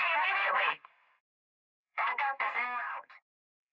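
Only speech: a voice in the first second, then a short spoken phrase about two seconds in.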